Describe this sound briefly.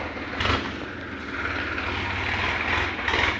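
Sonalika Sikandar tractor's diesel engine running.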